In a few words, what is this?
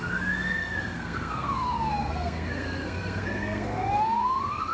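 siren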